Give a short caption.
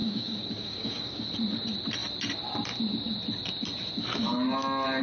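Small sharp clicks of a screwdriver working the screws that hold 13007 switching transistors to an aluminium heat sink, over a steady faint high whine.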